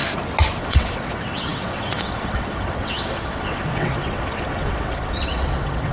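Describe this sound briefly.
Hatchet chopping into a standing log.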